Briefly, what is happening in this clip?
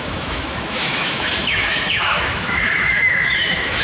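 Outdoor tree-canopy ambience: a steady high insect drone throughout.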